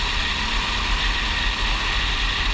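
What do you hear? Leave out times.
Racing kart engine running hard, heard from an onboard camera on the kart.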